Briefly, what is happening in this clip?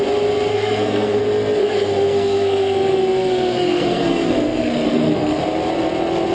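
Limited late model race car's V8 engine heard from inside the cockpit at racing speed.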